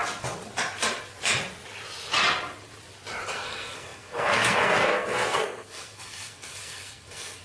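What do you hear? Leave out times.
Clinks and scrapes of a brush and metal parts inside a Koza K9 wood stove as ash is swept from the firebox.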